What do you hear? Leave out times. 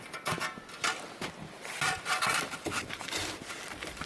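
Snow being cleared by hand off the snow-covered logs of a log wall.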